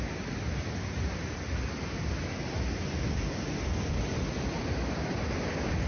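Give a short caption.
Surf breaking and washing up over a sandy shore, with wind gusting on the microphone as a low rumble.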